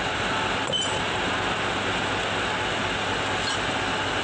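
Metal parts handled on a workbench: one sharp metallic clink about a second in, with a short ring, and a faint tick near the end, over a steady background hum.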